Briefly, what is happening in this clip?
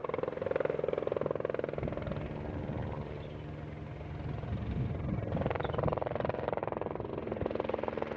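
Skoda Fabia RS Rally2 car's turbocharged four-cylinder engine on the stage, its note rising and falling through gear changes, with a helicopter's rotor overhead.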